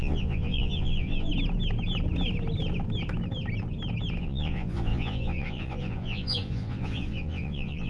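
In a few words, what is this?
chick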